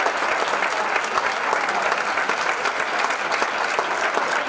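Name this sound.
audience applause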